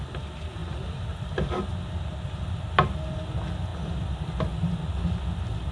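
Pots of thick ogbono soup simmering on a stove: scattered pops and clicks over a low steady hum. About two and a half seconds in there is one sharp metallic click that rings briefly.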